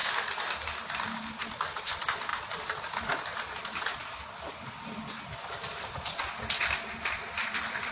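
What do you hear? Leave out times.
Aerosol spray paint can hissing in many short, repeated bursts as paint is sprayed onto a ceiling.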